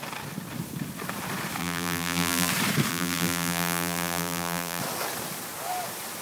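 Wind rushing over the microphone while skiing downhill, with the hiss of skis sliding over snow. It swells louder through the middle and then eases.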